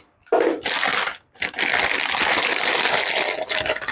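Plastic packet crinkling and rustling as it is handled and opened to take out dried bay leaves: two short bursts, then continuous rustling for about two and a half seconds.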